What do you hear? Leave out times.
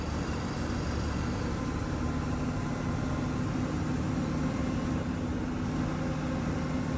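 MAN NL202 bus's diesel engine running with its ZF gearbox, heard from inside the cabin.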